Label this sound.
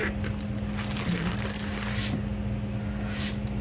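plastic packaging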